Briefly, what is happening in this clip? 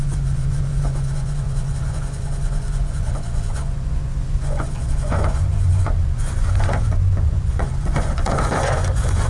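Fingers rubbing and scraping over a car hubcap at spots of tree sap, mixed with handling noise. The sounds are faint and scattered.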